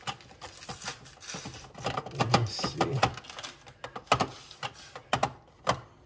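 Plastic housing of a GE Enbrighten under-cabinet LED light clicking, knocking and scraping against its mounting screws and the cabinet underside as it is fitted over the screws: a string of irregular clicks.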